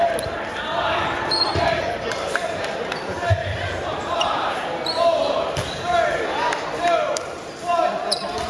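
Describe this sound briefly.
Dodgeballs thudding on a hardwood gym floor and against players during a game.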